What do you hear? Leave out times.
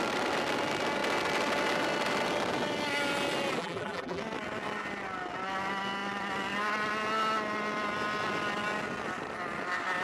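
100cc two-stroke racing kart engine heard from on board at racing speed.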